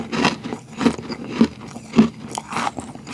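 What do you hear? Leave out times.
Close-miked crunching and chewing of a meringue cookie with a pretzel pressed onto it, dense crisp crackles throughout.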